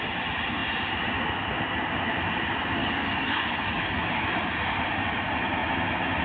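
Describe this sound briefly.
Diesel-hauled freight train of loaded hopper wagons running along the track: a steady rumble of locomotive engine and wheels on rail.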